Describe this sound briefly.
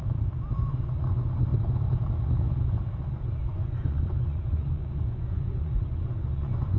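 Steady low outdoor rumble picked up by a seaside webcam's microphone.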